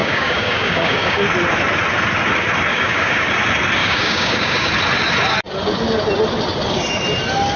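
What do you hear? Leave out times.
Steady noise of traffic on a flooded road, with vehicles idling and moving through standing water.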